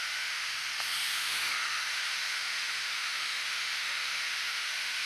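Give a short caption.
Hot stones hissing and sizzling in the water of a birch bark container during stone boiling.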